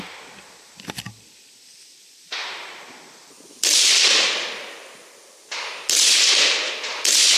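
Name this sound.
rifle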